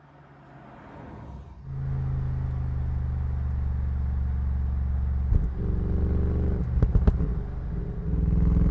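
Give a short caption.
Bentley Continental GT3-R's twin-turbo V8 with titanium exhaust, driven hard.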